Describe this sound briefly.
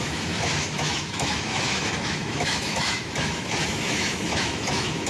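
Steel wheels of a long goods train of open freight wagons clattering over rail joints as the wagons pass close by, a continuous run of clicks and rumble.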